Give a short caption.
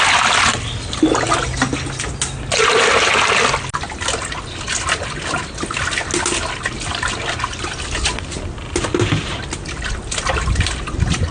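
Hands washing vegetables in a large aluminium basin of water: splashing and trickling.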